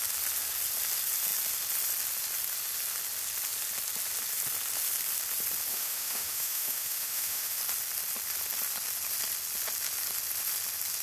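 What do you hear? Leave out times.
Hamburger patty frying in a small frying pan: a steady sizzle with the grease popping off the pan in scattered little crackles.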